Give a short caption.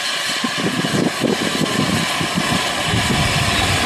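Steam-hauled train of vintage coaches running through a station.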